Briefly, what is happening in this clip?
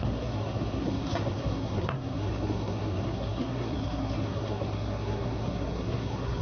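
Steady low mechanical hum of kitchen equipment with a faint high whine.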